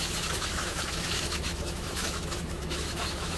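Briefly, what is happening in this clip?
Concrete mixer truck's diesel engine running steadily while its drum discharges, with intermittent scraping and clicks of hand tools working wet concrete.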